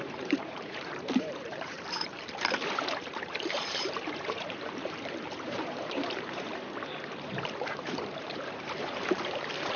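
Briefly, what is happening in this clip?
River current rushing and splashing close by in a steady wash, with scattered short knocks and splashes.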